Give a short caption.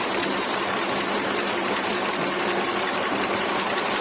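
Automatic chewing gum wrapping machine running at speed: a steady, rapid mechanical clatter over a constant hum.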